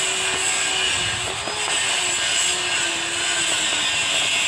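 A small stick scraping and ticking against a thin plastic cup as it stirs mixed candy paint, over a steady hiss and a low, slightly wavering hum.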